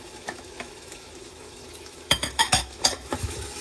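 Onions and tomato paste frying with a soft sizzle in a stainless-steel pot. A little past halfway, a wooden spoon starts stirring and knocks against the pot in a quick run of clacks lasting about a second.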